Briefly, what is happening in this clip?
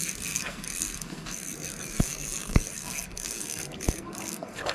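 Spinning fishing reel being cranked steadily to bring in a line that is heavy with weed, with a few sharp knocks of handling.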